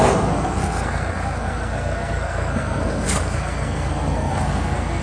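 A vehicle engine idling with a steady low rumble. A brief rustling swell comes right at the start, and a short sharp click about three seconds in.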